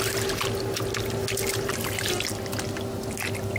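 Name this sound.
water splashing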